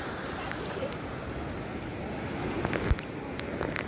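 Shallow sea surf washing around people sitting in the water: a steady rushing of small waves, with a few sharp splashes near the end.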